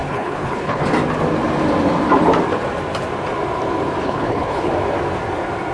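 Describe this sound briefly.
Elevator car doors of a 1989 Toshiba traction lift sliding.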